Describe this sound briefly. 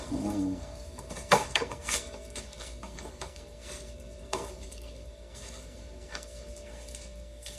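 Scattered clicks and knocks of kitchen handling over a faint steady hum.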